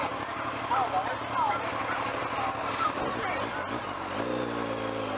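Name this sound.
motorcycle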